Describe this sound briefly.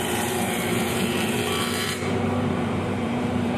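Combination surface-and-thickness planer running with a steady hum.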